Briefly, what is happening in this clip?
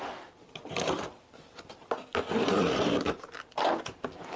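A cardboard box being opened by hand: a run of rustling, tearing and scraping bursts as the tape along the top seam is pulled off and the flaps are folded back.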